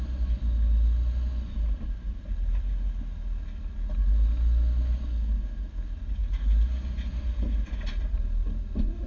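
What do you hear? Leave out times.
Low, uneven rumble of a Jeep Wrangler's engine and drivetrain at crawling speed over rock, picked up through a hood-mounted camera.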